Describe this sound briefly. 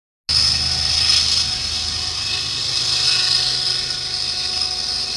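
BNSF diesel-electric locomotives rolling past.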